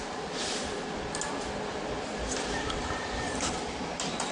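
A few scattered clicks from a computer keyboard and mouse over steady room noise.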